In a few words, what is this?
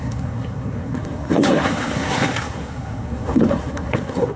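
chain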